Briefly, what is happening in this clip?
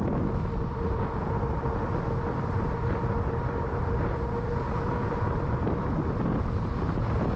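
Fat bike rolling along a paved trail at a steady speed: its wide tyres give a steady hum over the rush of wind on the microphone.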